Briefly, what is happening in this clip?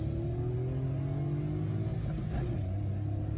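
Citroen C1's remapped 1.0-litre three-cylinder petrol engine accelerating hard from a standstill through the gears in a 0-60 mph run, heard from inside the cabin, its pitch climbing.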